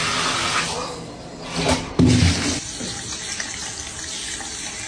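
Water running from a bathtub faucet as a steady hiss that eases off after about a second. Just after two seconds in there is a brief loud voice, then a quieter steady hiss.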